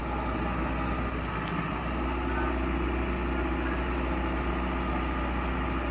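Diesel tractor engines, one of them a Sonalika DI 60, running steadily under heavy load as two chained tractors pull against each other in a tug-of-war. The engine note gets a little louder about one and a half seconds in.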